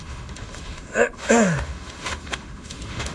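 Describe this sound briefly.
Small clicks and rattles of fishing tackle being handled over a low rumble.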